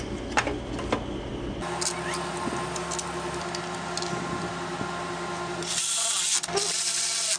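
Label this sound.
cordless ratchet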